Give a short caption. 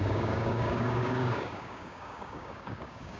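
Straight-piped Audi RS Q3's turbocharged five-cylinder engine accelerating away, revs rising.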